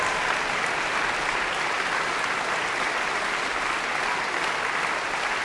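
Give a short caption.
Audience applauding steadily, the claps merged into one even wash.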